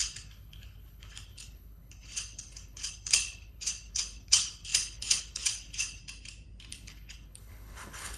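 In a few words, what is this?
ratchet wrench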